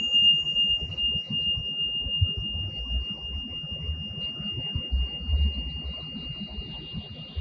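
Tingsha cymbals ringing out after a single strike, one clear high tone slowly fading away over about seven seconds.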